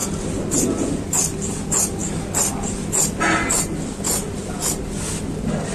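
Scissors cutting through folded layers of fabric: faint, crisp snips at a steady pace of a little under two a second.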